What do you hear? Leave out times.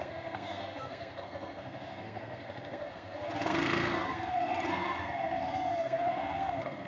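Small motorcycle engine running while the bike is ridden.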